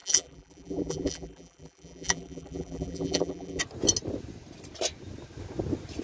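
Scattered metallic clinks of a large adjustable wrench against a truck's steering-linkage nut and fittings as it is fitted and worked, a few sharp irregular clicks over an uneven low rumble.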